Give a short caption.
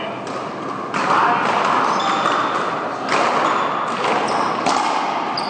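One-wall racquetball rally: repeated sharp smacks of the ball off racquets, the front wall and the floor, echoing in a large hall, over background voices.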